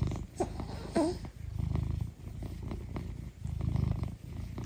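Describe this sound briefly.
Long-haired domestic cat purring while its head is stroked.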